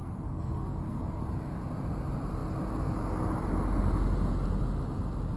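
Steady low rumble of outdoor street background noise, swelling slightly about two-thirds of the way through, with no distinct events.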